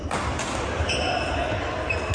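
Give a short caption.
Badminton rackets striking a shuttlecock in a doubles rally: a few sharp hits spread through, echoing in a large hall, with short squeaks of shoes on the wooden court floor between them.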